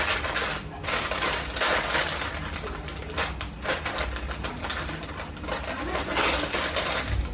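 Paper rustling and light irregular taps as cake slices are set one by one into a paper-lined plastic storage box.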